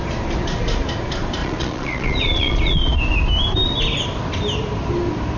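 Common myna calling: a quick run of dry clicks, then a string of short down-slurred whistled notes, with a few higher notes about four seconds in.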